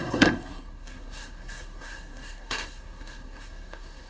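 Rubbing, scraping noise: a loud scrape in the first half second, then a run of faint short strokes, about three a second.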